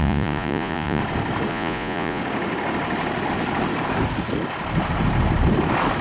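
Unimog trial truck's engine running at low revs as it crawls over rocks, with a brief louder patch about five and a half seconds in.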